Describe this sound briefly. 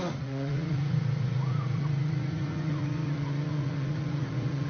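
Yamaha OX99-11's V12 engine, a detuned version of Yamaha's OX99 Formula 1 engine, revved in sharp blips, with spells of steady running in between.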